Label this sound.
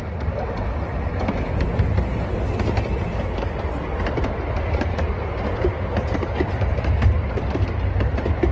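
train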